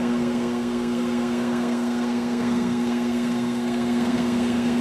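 Steady electrical mains hum, one constant low tone with a fainter higher tone above it, over an even background hiss.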